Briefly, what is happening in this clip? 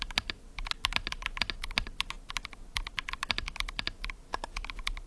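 Fast typing on a custom 60% mechanical keyboard, a KUIH60 aluminium case with KTT Matcha tactile switches, a polycarbonate plate with Poron foam and tall SA-profile double-shot keycaps.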